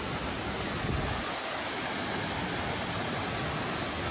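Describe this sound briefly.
Waterfall and creek water rushing steadily, growing slowly louder.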